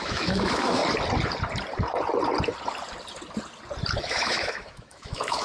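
Small waves washing and splashing against the stone blocks of a jetty, rising and falling unevenly.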